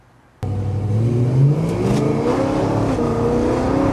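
Car engine accelerating, cutting in abruptly after a brief quiet moment; its pitch rises over the first second or so, then holds with slight rises and falls.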